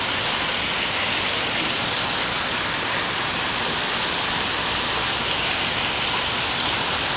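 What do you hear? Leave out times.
Water flowing steadily over the black granite of a memorial fountain, a continuous even rush.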